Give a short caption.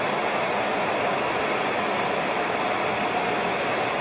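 Steady noise inside a fighter jet's cockpit in flight: engine and rushing airflow as an even, unbroken wash with a faint steady hum.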